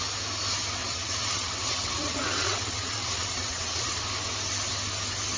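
Hot air gun of a Gordak 952H rework station blowing a steady hiss of hot air, with a low steady hum under it. It is heating a small component on a circuit board to desolder it for removal.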